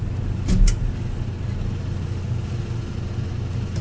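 A door shutting about a second in, a short low thud with a sharp double click of the latch, which the access-control system logs as the held-open door restored. A steady low electrical hum underneath, and a faint click near the end.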